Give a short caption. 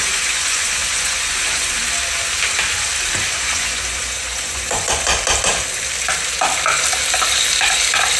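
Fish curry in mustard sauce sizzling steadily in a non-stick frying pan.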